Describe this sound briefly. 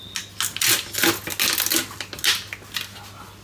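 Spoon scraping and tapping as mascarpone is spooned into a stand mixer's steel bowl.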